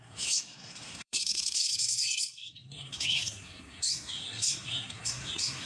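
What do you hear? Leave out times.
Many caged lovebirds, cockatiels and finches calling together: a dense chatter of short, high chirps overlapping one another.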